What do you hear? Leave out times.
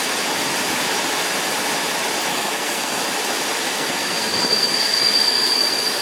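Train running on the rails.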